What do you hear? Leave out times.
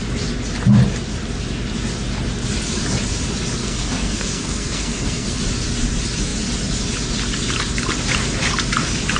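A small dog eating from a stainless-steel bowl set in a metal wire stand. The bowl clinks and knocks at irregular moments.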